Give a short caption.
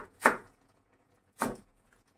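Kitchen knife chopping fresh coriander on a plastic cutting board: about nine sharp knocks at an uneven pace, with short pauses after the fifth and sixth.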